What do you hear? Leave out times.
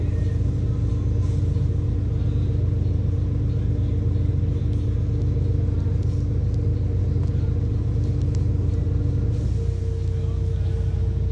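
Wright Eclipse 2 single-deck bus running, heard from inside the passenger saloon: a steady low rumble with two steady hums.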